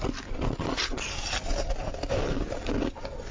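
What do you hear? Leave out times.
Close-up crunching of frosty white ice being bitten and chewed: dense crackling crunches, one after another with hardly a break.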